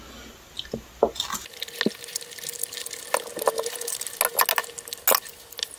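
A metal spoon scraping and clinking in a ceramic bowl while scooping rice, as faint scattered clicks that become a few sharp clinks about four seconds in, with one more a second later.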